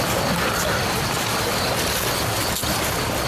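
A hooked fish thrashing at the water's surface on a set line, pulling hard and splashing, with a few short sharp splashes over a steady sloshing of water.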